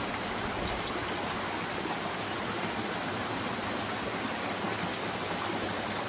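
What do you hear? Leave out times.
Steady rush of running water, like a stream or small waterfall.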